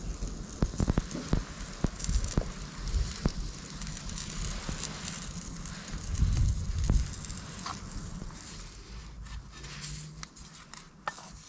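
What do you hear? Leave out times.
Bacon and a pan of peppers and tomatoes sizzling over a wood campfire, with scattered knocks and clicks of the food and pan being handled.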